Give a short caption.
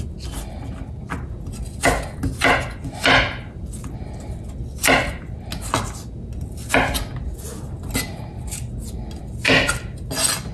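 Kitchen knife slicing a raw carrot on a bamboo cutting board: separate crisp knife strikes on the board, coming in runs of several cuts with short pauses between.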